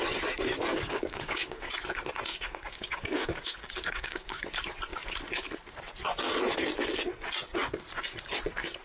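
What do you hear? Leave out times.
Close-miked eating sounds of steamed chicken being eaten by hand: wet smacking, sucking and chewing, with the meat being torn apart.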